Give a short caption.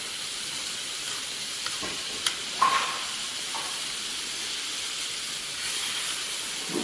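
Broth sizzling and bubbling around rice in a cast-iron kazan of plov, a steady hiss, while a metal skimmer scrapes and knocks against the pot a few times as the rice is heaped into a mound.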